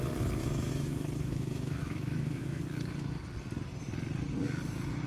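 Dirt bike engine running, its level dipping briefly about three and a half seconds in.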